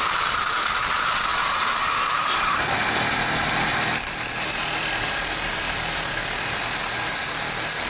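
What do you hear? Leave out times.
Wood lathe spinning a square wooden blank while a hand-held turning tool cuts it round.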